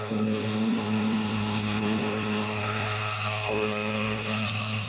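Steady low electrical hum with a hiss over it.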